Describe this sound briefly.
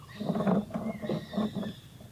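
Irregular knocks and rustles as mangrove branches are handled from a wooden boat.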